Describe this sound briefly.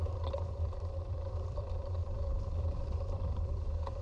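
Bicycle in motion.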